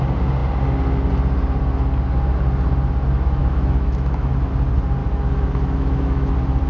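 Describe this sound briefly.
Large diesel engine idling with a steady low drone, a few faint clicks over it.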